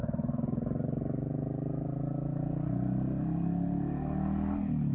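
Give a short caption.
Yamaha XSR155's single-cylinder engine pulling away from low speed.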